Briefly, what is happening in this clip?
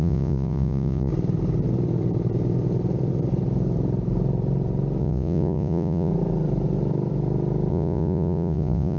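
Cruiser motorcycle engine running as the bike rides along at road speed, its pitch drifting slowly up and down with the throttle.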